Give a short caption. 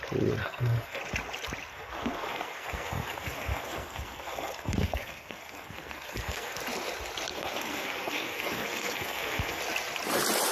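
Seashore ambience: a faint wash with a few small clicks.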